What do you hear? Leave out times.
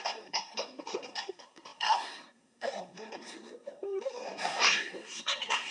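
A baby girl laughing hard in repeated bursts.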